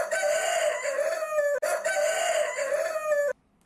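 Rooster crowing twice: two long cock-a-doodle-doo calls back to back, each under two seconds and each ending with a drop in pitch.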